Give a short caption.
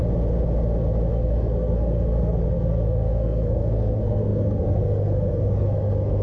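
Cessna 172's piston engine and propeller droning steadily, heard inside the cabin.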